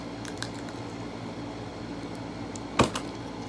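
A steady low hum with a few faint ticks, and one sharper click or tap about two and a half seconds in.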